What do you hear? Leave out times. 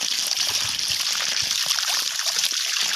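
Strong jet of water from a hose fed by a 12 V DC pump, gushing and splashing onto wet soil and a small plant, a steady hiss of spray at full pressure.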